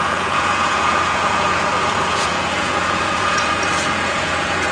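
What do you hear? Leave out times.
Graziano SAG 210 centre lathe running with its spindle turning at about 780 rpm: a steady, even hum with a high tone, free of knocking or grinding, the sound of a spindle and headstock in good condition.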